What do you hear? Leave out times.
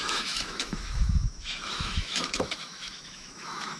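Sounds aboard a fishing kayak on a river, picked up by a hat-mounted camera: water against the hull, with scattered clicks and several louder knocks and bumps from gear and rod handling. It opens with a brief silence.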